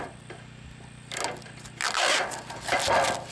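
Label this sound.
plastic film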